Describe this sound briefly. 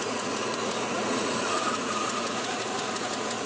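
Bandsaw running and cutting a basswood blank along a curved pattern line, a steady machine noise with a faint high whine from the blade while the wood is being fed, over the steady noise of a dust collector vacuum.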